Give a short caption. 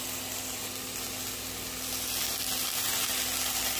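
Eggplant slices stuffed with minced chicken sizzling as they fry in a nonstick pan.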